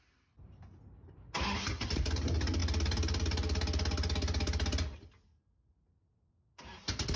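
Rebuilt Toyota 22R four-cylinder engine being cranked over by the starter in two bursts of a few seconds each, with a fast, even pulsing. The engine is cranking but has not yet started.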